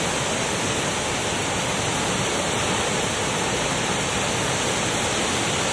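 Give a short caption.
Water pouring through an open dam spillway gate and churning in the pool below: a steady, unbroken rushing.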